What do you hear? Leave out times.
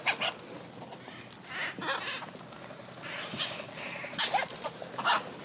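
A flock of red-masked parakeets (cherry-headed conures) calling.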